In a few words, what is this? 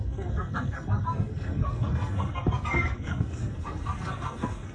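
mortar and pestle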